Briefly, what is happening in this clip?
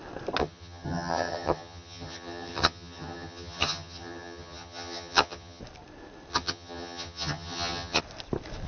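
Trekking pole tip and boots striking and scraping on granite boulders.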